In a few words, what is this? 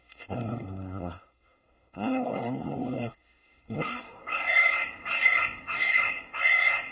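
dog, peacock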